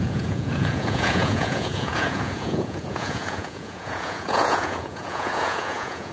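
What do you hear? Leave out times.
Wind rushing over the microphone of a phone carried by a skier going down a groomed piste, mixed with the hiss and scrape of skis on hard-packed snow.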